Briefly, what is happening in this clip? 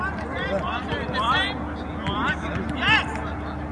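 Football players calling and shouting to each other across an open pitch during a ball-juggling and heading drill, with scattered sharp taps of balls being kicked and headed, over a steady low hum.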